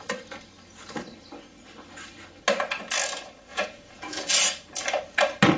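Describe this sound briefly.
Hand tools and loose bolts clicking and clinking on metal as the VR6 engine's plastic top cover is unbolted and lifted off.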